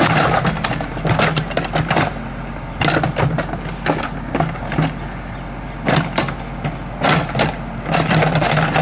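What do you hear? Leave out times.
Case backhoe loader's diesel engine running as the hydraulic arm digs and lifts the bucket, getting louder in repeated surges. Short knocks and scrapes come through several times as the bucket works the ditch bank.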